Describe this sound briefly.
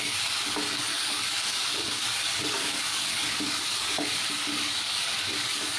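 Pieces of small taro (ghati kochu) sizzling in hot mustard oil in a non-stick wok while the spice mix is fried with them.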